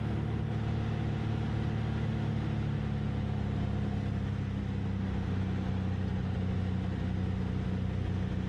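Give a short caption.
Propeller airplane engine running, heard from inside the cockpit as a loud, steady drone.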